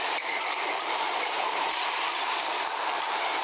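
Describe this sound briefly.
Badminton doubles rally: sharp clicks of rackets striking the shuttlecock over a steady, loud hubbub of arena crowd noise.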